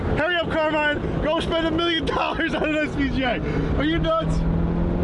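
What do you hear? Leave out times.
Cabin sound of a C6 Corvette Z06's 7.0-litre V8 under hard acceleration.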